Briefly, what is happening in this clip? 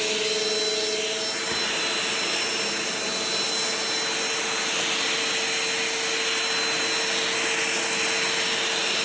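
Vacuum cleaner running with a steady motor whine over a rushing air noise.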